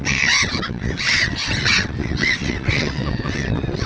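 A flock of black-headed gulls calling: a quick series of harsh cries, one after another, over a steady low rumble.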